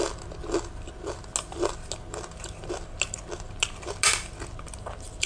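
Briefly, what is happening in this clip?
Close-up crunchy chewing of a crisp sesame rice cracker (bánh đa).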